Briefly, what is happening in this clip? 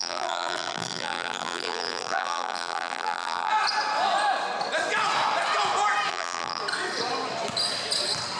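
Basketball being dribbled and bounced on a hardwood gym floor during a game, with players' indistinct shouts and calls.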